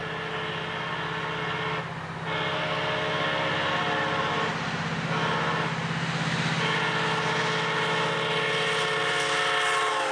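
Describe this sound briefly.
SunRail commuter train sounding its horn as it comes up, with its diesel running underneath.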